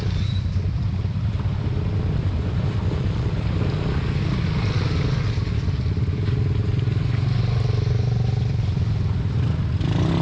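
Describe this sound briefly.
Small motorcycle engines running steadily close by.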